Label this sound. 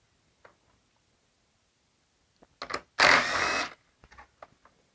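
impact driver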